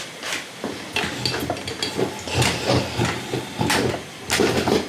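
Irregular light clicks, clinks and knocks of metal parts and tools being handled on a workbench, a few each second with brief rustles between.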